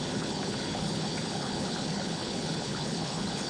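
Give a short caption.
Pot of sinigang broth at a hard rolling boil on a stovetop burner: a steady rushing, bubbling noise, with a couple of small clicks.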